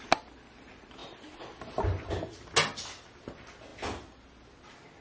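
A few short clicks and knocks of doors or cupboards being handled: the sharpest click comes about a third of a second in, then a cluster of dull knocks around two seconds, a sharp click near three seconds and another knock about four seconds in.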